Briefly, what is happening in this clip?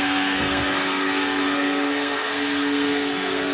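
STARQ ST1800U 1800-watt electric pressure washer with a universal motor, running steadily while it sprays shampoo foam through a snow-foam lance.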